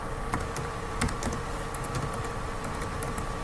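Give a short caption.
Typing on a computer keyboard: scattered sharp key clicks, some in quick pairs, over a faint steady hum.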